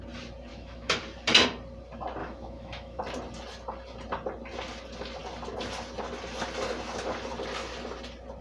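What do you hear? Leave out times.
Vegetables being put into a pot of boiling water for blanching.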